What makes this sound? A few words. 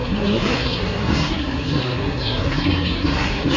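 bird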